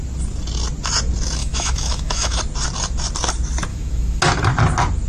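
Scissors cutting paper along a folded line: a run of quick snips, about five a second, for about three seconds. Then, about four and a half seconds in, one louder sharp clack.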